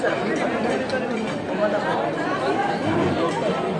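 Crowd chatter: many people talking at once at tables in a large dining hall, a steady babble of overlapping voices with no single voice standing out.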